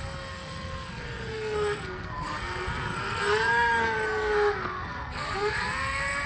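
Electric motor and propeller of a Dynam Cessna 188 RC plane whining as it taxis on the runway. The pitch drops and climbs again with the throttle twice, about two and five seconds in.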